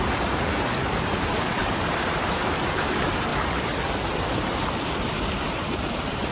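Fast-flowing floodwater rushing across flooded ground, a steady hiss and rumble with no breaks.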